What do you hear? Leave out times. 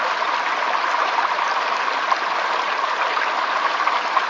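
Shallow, rocky stream running over stones: a steady, unbroken rush of water.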